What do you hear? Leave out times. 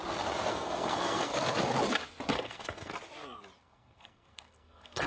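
Skateboard wheels rolling on rough street pavement, getting louder as the skater comes closer.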